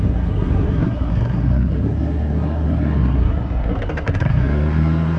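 Small Honda motor scooter's engine running and revving, its pitch rising and falling, dropping off about three seconds in, then climbing again as it pulls away.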